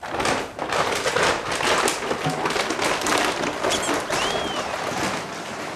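Dry dog kibble poured from a large bag, a dense, steady patter and rattle of small hard pellets, like rain. A short high whistle-like tone rises and falls about four seconds in.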